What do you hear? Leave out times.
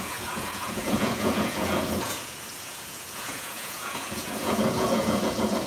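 Ginger and garlic paste sizzling in hot oil in a metal frying pan, stirred with a metal ladle.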